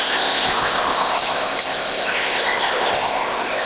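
Boxing arena crowd noise with spectators shouting throughout. Two sharp thuds of punches landing come about one and a half and two seconds in.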